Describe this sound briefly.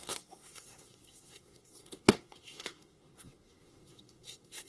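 Tear strip on a Nothing Phone (1) box being pulled off, ripping the box's paper seal open in three stretches of tearing.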